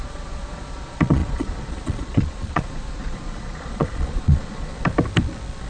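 Computer mouse clicks, about ten sharp irregular clicks with a soft low knock under each, over faint room noise.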